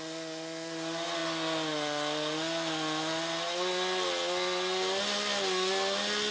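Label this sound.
chainsaw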